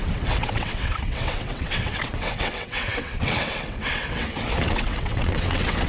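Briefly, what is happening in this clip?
Mountain bike running fast down a wet dirt trail: wind buffeting the camera microphone, with tyre noise and a steady clatter of knocks and rattles from the bike over bumps.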